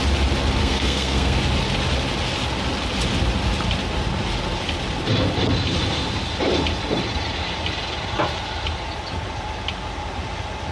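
Car driving on a wet road heard from inside the cabin: a steady engine and tyre rumble with spray. About five and a half seconds in comes a loud crash as a box truck collides in the oncoming lane, followed by a few smaller knocks.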